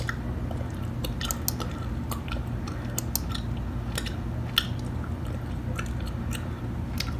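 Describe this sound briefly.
Gum chewed close to the microphone: an irregular run of sharp, wet clicks and smacks over a steady low hum.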